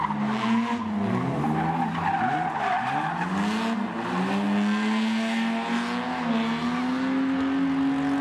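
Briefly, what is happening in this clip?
Cars drifting: engines held high in the revs, the pitch wavering up and down as the throttle is worked, with tyres squealing and skidding.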